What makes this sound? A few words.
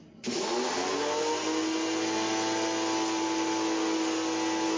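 pressure washer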